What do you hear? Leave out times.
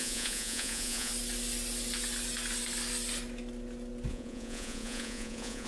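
Aerosol spray paint can spraying onto a canvas in two long hissing bursts, with a short burst between them. Before and after, crumpled plastic crinkles as it is pressed and dabbed on the wet paint to blot it. A steady low hum runs underneath.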